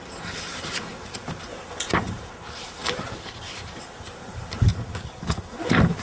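Paper pages of a book being turned and rustled, with a few sharper page flips about two, five and six seconds in.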